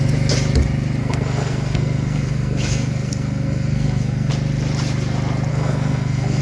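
Steady low hum of a motor running aboard a wooden fishing boat at sea. There is a single knock about half a second in and a sudden noisy burst near the end.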